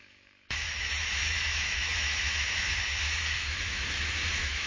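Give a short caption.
Motorcycle riding at steady speed, heard from an onboard microphone: a steady rush of wind buffeting the microphone over the engine and tyre noise.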